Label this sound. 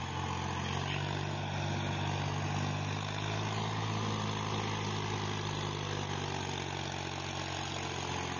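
tractor engine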